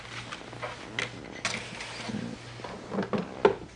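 Scattered clicks and knocks of hands handling the casing of a Dell E6400 XFR rugged laptop, around its carrying handle and palm rest, while it is being taken apart.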